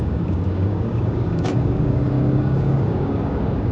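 Steady engine hum and road noise heard from inside a moving car's cabin.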